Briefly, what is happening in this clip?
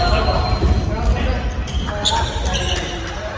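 Basketballs bouncing on a hardwood gym floor in repeated dribbling thuds, echoing through a large hall.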